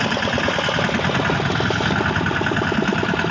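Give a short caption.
Fishing boat's engine running steadily, a dense even chugging that holds the same speed throughout.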